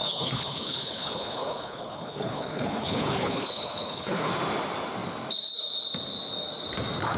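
Basketball bouncing on a hardwood gym floor during play, mixed with short high sneaker squeaks from players moving on the court.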